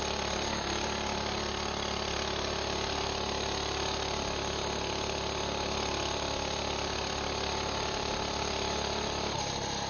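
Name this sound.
minibike engine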